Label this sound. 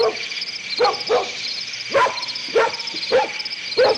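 dog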